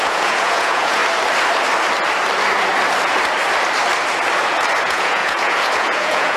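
A large audience applauding steadily, a dense continuous clapping.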